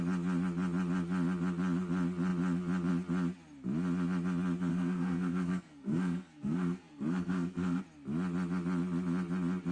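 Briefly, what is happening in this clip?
Motorcycle engine running at a steady note.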